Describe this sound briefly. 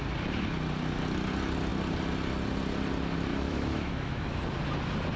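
Small motorcycle engine of a sidecar tricycle running under way, its hum shifting in pitch now and then over road and wind noise.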